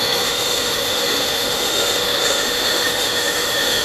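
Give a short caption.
4x6 horizontal metal-cutting bandsaw running and cutting aluminium stock, a steady high whine of the blade over the motor.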